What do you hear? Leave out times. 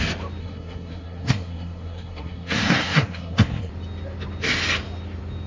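Axles being unbolted from under a manufactured home: sharp metal hammer strikes.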